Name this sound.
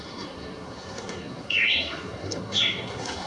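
cardinal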